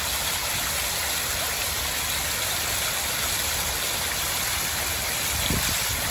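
Pond fountain: water spouting from a stone sculpture and splashing down into the pond, a steady rushing splash. A brief low rumble comes near five and a half seconds in.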